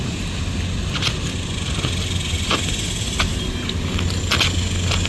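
Razor blade scraping cured windshield-repair resin off the glass: a faint light scraping with a few sharp ticks, the loudest about four and a half seconds in, over a steady low hum.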